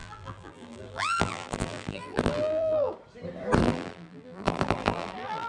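Aerial consumer fireworks bursting overhead: a series of sharp bangs, the loudest a little past the middle, with a quick cluster of reports near the end. People's shouts rise and fall between the bangs.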